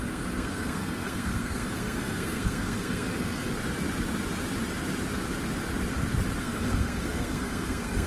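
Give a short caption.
Steady background noise of road traffic.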